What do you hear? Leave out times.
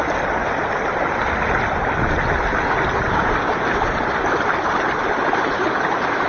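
Lake water lapping and sloshing at the shallow shoreline as a steady wash.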